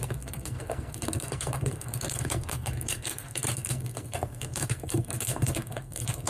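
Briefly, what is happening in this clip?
Split oak wood burning in the fireboxes of a wood-fired salt-glaze kiln, crackling with many irregular sharp snaps over a low steady hum.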